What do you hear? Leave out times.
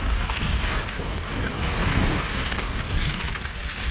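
Mountain bike rolling down a loose gravel and rock trail: tyres crackling and rattling over stones without a break, under steady low wind noise on the helmet camera's microphone.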